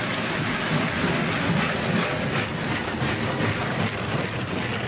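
Plastic trowel rubbing in small circles over fresh cement stucco with fine aggregate: a steady gritty scraping hiss that swells and fades with each stroke.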